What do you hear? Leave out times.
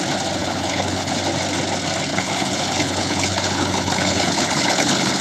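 Kubota rice combine harvester running steadily as it works through the standing rice. The engine drone grows gradually louder as the machine comes closer.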